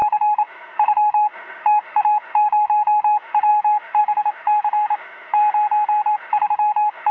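Morse code beeping: one steady tone keyed on and off in quick groups of short and long beeps, with brief gaps between the groups.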